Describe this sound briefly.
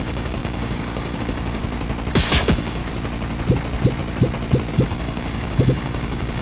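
Bus engine idling with a steady rattling rumble.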